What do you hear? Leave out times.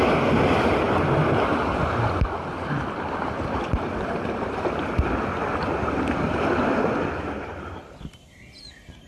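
Sea water splashing and lapping around a kayak, a steady rushing noise broken by three sharp knocks.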